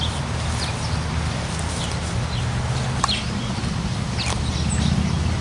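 Outdoor pasture ambience: scattered short bird chirps over a steady low rumble, with a couple of sharp clicks about midway.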